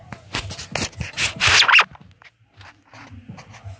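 Close rubbing and scraping, a quick run of short rasping strokes that grows to the loudest one about two seconds in, then a few faint clicks.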